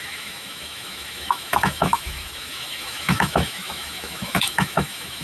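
Handling noise: scattered short clicks and light knocks, in about five small groups, as a camera is handled and adjusted.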